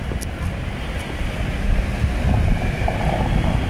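Wind buffeting the microphone, a steady uneven low noise, over outdoor street ambience.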